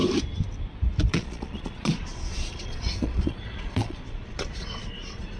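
Scissors cutting the packing tape on a cardboard box and the cardboard flaps being pulled open: a scraping rustle at the start, then a string of sharp clicks and knocks over the next few seconds.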